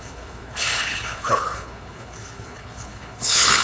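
A man taking two heavy, hissing breaths while straining to hold a flexing pose, one about a second in and one near the end.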